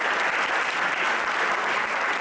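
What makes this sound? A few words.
audience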